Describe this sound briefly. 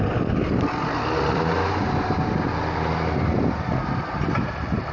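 Farm tractor diesel engines running close by.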